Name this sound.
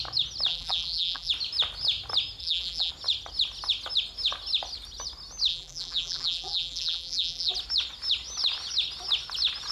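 chicks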